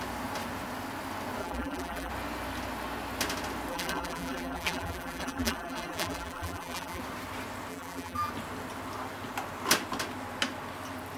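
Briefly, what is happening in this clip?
Sausages and fried eggs sizzling in oil in a frying pan, with scattered clacks and scrapes of a utensil against the pan as the sausages are moved and the eggs are turned.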